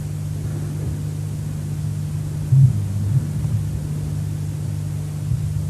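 Steady hiss and low electrical hum of recording noise, with one brief low thump about three seconds in.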